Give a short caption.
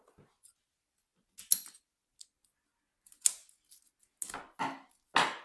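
Plastic shrink wrap being torn and peeled off a board game box, crackling and crinkling in irregular bursts, busiest and loudest in the later part.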